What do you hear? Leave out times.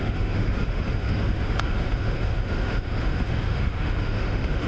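Touring motorcycle riding along a road: the engine running steadily under a rush of wind and road noise.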